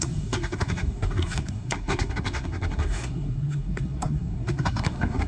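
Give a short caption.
A metal lottery scratcher coin scraping the coating off a paper scratch-off ticket in many short, quick strokes.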